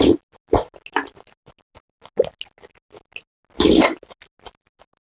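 Slurping ulmyeon noodles and thick, starch-thickened broth off a spoon, twice: once near the start and again about three and a half seconds in. Wet chewing and small mouth smacks come in between.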